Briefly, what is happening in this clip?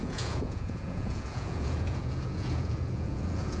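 Tractor engine running as its front-loader bucket scrapes bedded-pack manure along a concrete barn floor, with a rough scraping noise and a few sharp clanks from the bucket.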